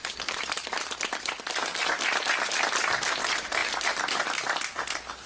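A small crowd applauding with hand claps, swelling after the first couple of seconds and dying away near the end.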